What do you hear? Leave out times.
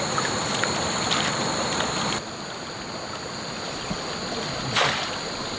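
Steady rush of flowing stream water.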